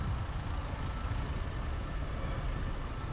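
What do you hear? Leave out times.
Wind buffeting the microphone and road rumble from a bicycle being ridden along a wet street: a steady low rush.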